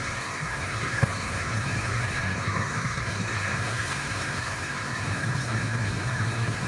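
Sink faucet running steadily, its stream falling onto a small puppy held under the tap. A light click just over half a second in.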